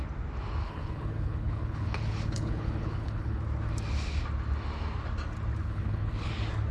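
Steady low engine hum, with a few faint clicks and soft rustles over it.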